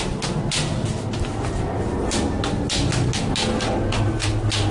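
Footsteps climbing stairs: a string of sharp steps, about three a second.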